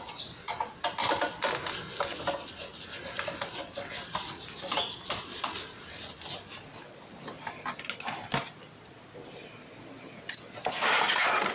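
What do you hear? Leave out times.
Screwdriver unscrewing the cover screws from a DVR's sheet-metal case: irregular clicks, taps and scrapes of the driver tip and screws against the metal.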